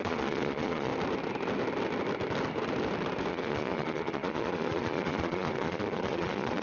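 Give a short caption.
Aerial fireworks display firing a rapid, continuous barrage of shell bursts and crackle.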